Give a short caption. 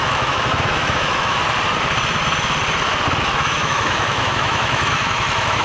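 Aprilia Moto 6.5's single-cylinder engine running steadily at a constant, low engine speed.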